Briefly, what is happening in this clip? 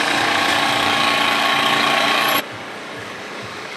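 A motor running steadily with a hiss and a low hum.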